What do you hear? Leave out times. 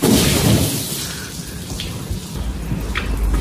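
Water thrown from a bucket splashing over a car's body and running off onto the floor.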